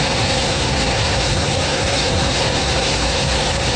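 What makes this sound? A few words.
traffic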